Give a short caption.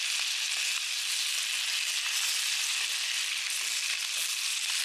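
Butter sizzling steadily in a hot cast-iron skillet as chunks of Japanese long onion (naga-negi) are dropped in, with a few light ticks.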